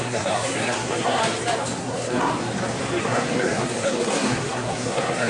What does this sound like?
Restaurant Busy
Busy, Crowd, Restaurant